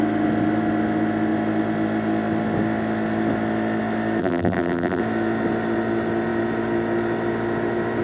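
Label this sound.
scooter engine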